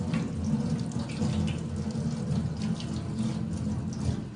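Tap water starting suddenly and running in a steady rush onto a copper plate held by hand, splashing into a stainless steel sink. The plate is being rinsed clean of the whiting paste used to degrease it.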